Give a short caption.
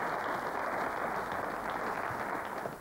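Studio audience applauding steadily.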